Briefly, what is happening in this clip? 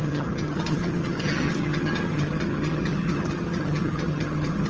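Steady low hum of an air fryer's fan running. Faint, irregular clicks and scrapes from a kitchen knife paring the skin off an avocado sound over it.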